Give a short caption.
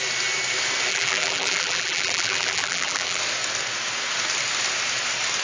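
N-scale model train running on track: a steady rushing hiss of wheels and running gear.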